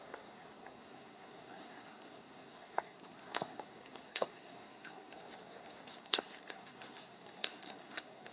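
About seven sharp clicks and snaps at irregular intervals over a faint hiss, the loudest about halfway through.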